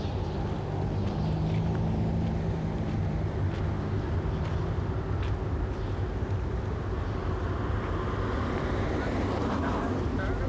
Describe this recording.
This recording covers the walk from the spot marked on the map, through the spaces between apartments blocks to busy Princenstrasse. Jays squawk in the tree tops and my footsteps shuffle through dry fallen leaves. There are distance shouts from the nearby Lobecksportsplatz, which always seems busy. These green spaces between the buildings were once completely accessible. However they are now crossed by a maze of dark green wire fences. It's often hard, if not impossible, to find a way through. On this occasion I had to almost retrace my steps to get out.